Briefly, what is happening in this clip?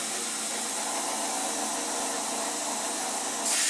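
Milling machine running with an end mill cutting cold-rolled steel, under a steady hiss of spray from the coolant nozzle aimed at the cutter.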